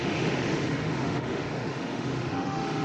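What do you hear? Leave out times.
Steady street traffic noise of passing motorbikes.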